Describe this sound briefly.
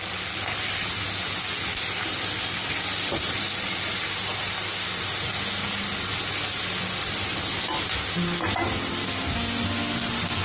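Sliced onions and whole spices sizzling in oil and butter in an aluminium pan as they soften on a medium flame. A metal slotted spoon stirs them, clicking and scraping against the pan now and then.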